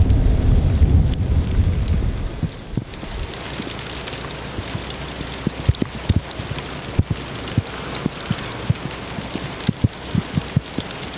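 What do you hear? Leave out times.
Heavy sleet falling: ice pellets hitting snow and pavement make a steady fine hiss with many small ticks.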